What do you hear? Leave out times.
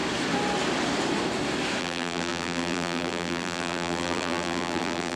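Train running past on the rails: a continuous, steady rush of wheel and track noise with a faint low hum underneath, lasting throughout.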